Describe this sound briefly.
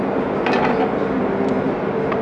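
Steady hum of workshop machinery holding a couple of steady tones, with a few sharp metal clinks and knocks as a cast-iron taper bush and pulley are handled.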